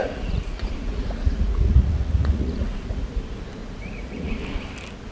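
A baitcasting reel being cranked slowly close to the microphone: a faint irregular rumble of handling with light clicks, loudest about two seconds in and fading afterwards.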